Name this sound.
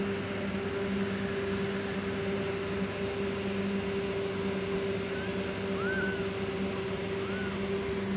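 kitten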